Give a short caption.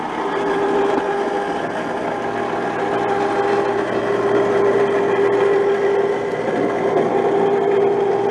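Electric freezer-bowl ice cream maker running.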